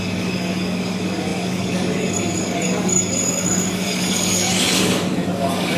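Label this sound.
stability chamber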